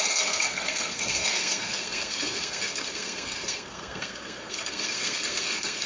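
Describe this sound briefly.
Small pellets poured from a plastic bag into a tall metal cylinder, a steady rattling, hissing stream of grains hitting the metal.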